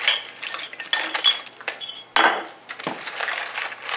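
Rummaging through a bag and setting objects down on a stone counter: scattered clicks and rustles, with a sharp knock about two seconds in as a glass jar is set down with a clink.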